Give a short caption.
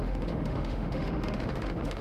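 Falcon 9 first stage's nine Merlin 1D engines running during ascent. A loud, steady, deep rumble with a dense crackle through it, the engines reported running at nominal chamber pressure.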